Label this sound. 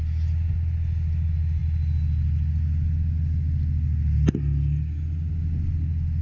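tractor engine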